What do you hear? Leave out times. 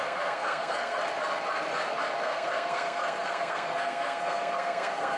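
O scale three-rail model train running on its track.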